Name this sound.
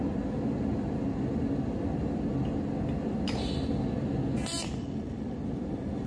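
TIG welder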